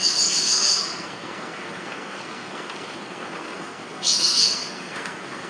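Female eclectus parrot giving two short, harsh, hissing screeches about four seconds apart, over a steady hiss of falling water.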